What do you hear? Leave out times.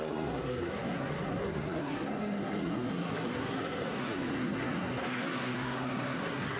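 Several minibike racing engines running hard on a circuit at once, their notes overlapping and rising and falling as the bikes accelerate out of corners, shift and pass by.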